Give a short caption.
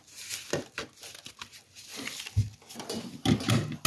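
Handling noise from a brush-plating setup: scattered clicks and taps with light rustling as the plating probe's lead is plugged in and its wires are moved about.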